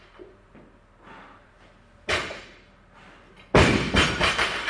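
Loaded barbell with rubber bumper plates dropped onto a rubber gym floor: a lighter thud about two seconds in, then a loud crash a second and a half later as the plates bounce and rattle for about a second.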